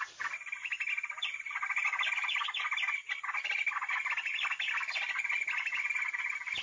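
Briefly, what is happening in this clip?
Cucak ijo (greater green leafbird) calls in a bird-trapping lure track: a dense, unbroken chatter of rapid high notes.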